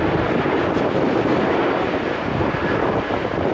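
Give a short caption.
Boeing 777-300ER's GE90 jet engines running at taxi power as the airliner rolls past: a steady, loud jet rush.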